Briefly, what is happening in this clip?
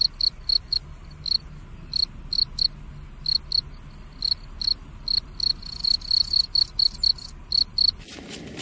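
Field cricket chirping.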